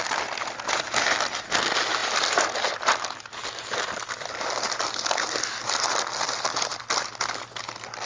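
Pink butcher paper crinkling and rustling in irregular handfuls as it is folded and tucked tightly around a smoked brisket.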